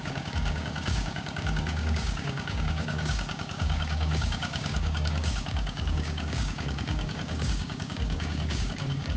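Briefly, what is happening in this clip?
Single-cylinder diesel engine of a Kubota ZT140 walking tractor running under load as it drags a disc plough through deep mud.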